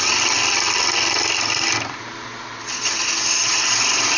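Spindle gouge taking light cuts on a small hardwood knob spinning on a wood lathe: a steady hiss of shaving, over the lathe's low hum. The cutting stops for about a second a little past halfway, then starts again.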